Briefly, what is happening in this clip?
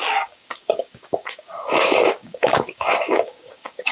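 Eating sounds: rice soaked in beef-bone ramen broth is slurped from a wooden ladle and chewed, in short spells with quiet gaps between.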